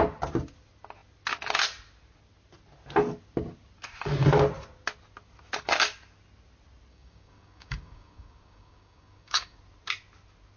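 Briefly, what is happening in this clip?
A run of sharp plastic-and-metal clicks and clacks from a tan SIG Sauer P320 M17 gas blowback airsoft pistol and its magazines being handled, with a magazine worked in and out of the grip. The clicks come thick for most of the stretch.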